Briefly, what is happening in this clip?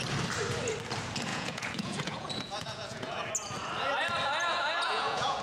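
A basketball bouncing on a hardwood gym floor as players dribble, with short high sneaker squeaks among the thuds, echoing in a large indoor hall.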